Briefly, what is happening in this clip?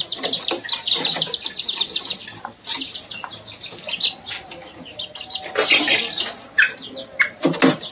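One-month-old kampung chicks peeping and chirping in rapid high runs, with softer lower calls in between. Scattered sharp clicks and scuffles throughout.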